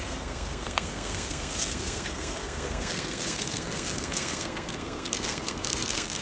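Open-air ambience with scattered soft rustling and handling noises.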